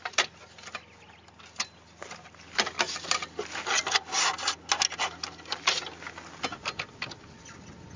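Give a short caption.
Camp gear being handled and set up by hand: a string of knocks, clicks and rattles as a wooden slat table is fitted onto a tyre and pouches are pulled from a rack panel, with rustling in between.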